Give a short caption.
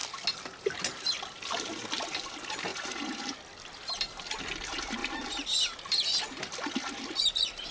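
Water from a hand-operated lever pump pouring from the spout and splashing as someone washes their hands and face under it, while the pump handle is worked.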